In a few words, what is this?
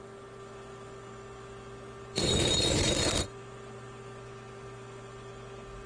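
hum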